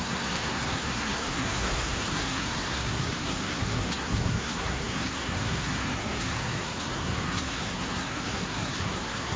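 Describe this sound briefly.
Swollen brown floodwater rushing and churning down a concrete-walled channel.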